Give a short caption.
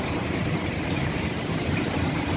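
Flash floodwater rushing down a street as a steady wash of noise.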